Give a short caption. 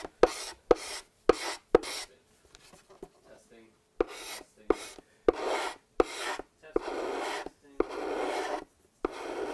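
Wood chisel scraping lacquer off a kauri guitar top.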